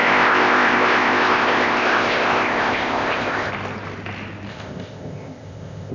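Audience applause, dense and steady, dying away about four seconds in and leaving a faint low hum.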